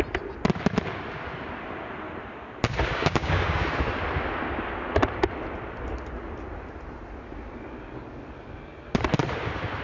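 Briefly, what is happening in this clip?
Aerial fireworks shells bursting in quick succession.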